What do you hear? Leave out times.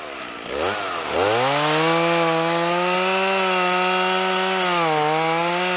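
Two-stroke gas chainsaw running at high revs while cutting into the trunk of a beetle-killed spruce to fell it. Its pitch dips repeatedly as the chain bogs down in the wood.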